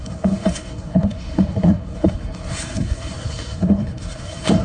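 Rubber intake boot being worked onto a Porsche Boxster 986 throttle body by gloved hands: a run of small irregular knocks and rubs, with one sharper knock about four and a half seconds in.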